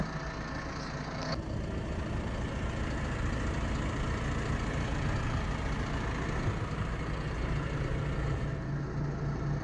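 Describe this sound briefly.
Steyr 4110 Profi CVT tractor's engine idling steadily.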